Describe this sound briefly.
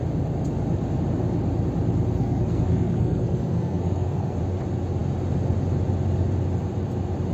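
Steady low drone inside a Scania R500 truck cab at motorway cruising speed: the 13-litre inline-six diesel humming under a constant load, blended with tyre and road noise.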